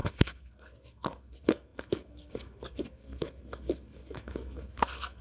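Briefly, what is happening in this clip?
Close-miked ASMR mouth sounds.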